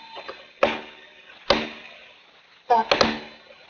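Computer mouse clicking: a few sharp, separate clicks, with a quick double click about three seconds in, as an annotation is drawn on a presentation slide.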